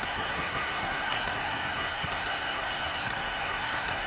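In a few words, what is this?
machine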